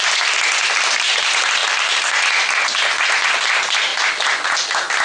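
Audience applauding: dense clapping that thins into scattered separate claps near the end.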